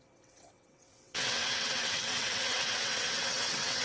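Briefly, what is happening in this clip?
Electric mixer-grinder blending wood apple pulp with jaggery and water into juice.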